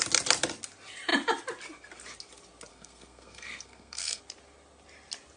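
Wind-up toy chick clicking rapidly, about a dozen clicks a second, stopping about a second in. A short sliding call follows, then a few faint taps and scrapes.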